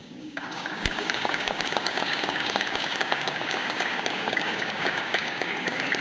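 Audience applause, starting suddenly about half a second in and continuing steadily as a dense patter of many clapping hands.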